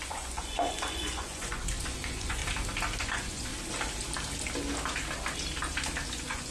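Breaded chicken cheese balls deep-frying in hot oil: a steady crackling sizzle full of fine pops. A steel slotted skimmer turns them over, with one sharp clink against the pan about half a second in.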